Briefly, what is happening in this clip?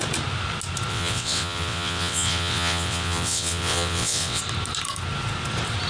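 Scattered small clicks and light metallic rattles of a screwdriver, screws and small metal laptop parts being handled, over a steady low hum.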